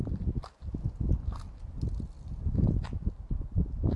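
Footsteps of a person walking on paved ground, uneven knocks over low rumbling noise on a phone microphone.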